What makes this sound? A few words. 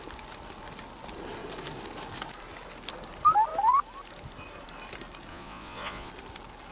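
ambience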